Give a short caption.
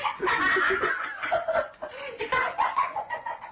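Laughter in bursts.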